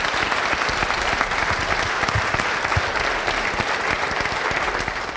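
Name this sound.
applause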